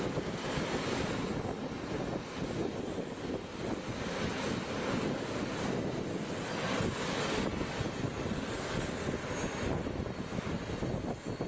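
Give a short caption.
Boeing 747-400D's jet engines running at taxi power: a steady rushing hum with a faint high whine.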